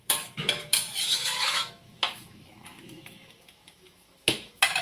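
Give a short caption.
A metal utensil stirring and scraping in a large aluminium wok of milky stew, with irregular clinks and knocks against the pan.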